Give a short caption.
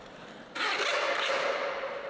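Skateboard wheels rolling on a smooth concrete floor.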